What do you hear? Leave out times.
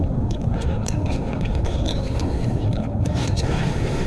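A metal spoon scraping and clicking against the inside of a tin can, mixed with chewing.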